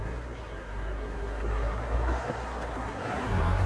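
Toyota GR Yaris with its stock muffler driving past at low speed: the 1.6-litre turbocharged three-cylinder's low exhaust hum grows louder as the car approaches and comes level near the end.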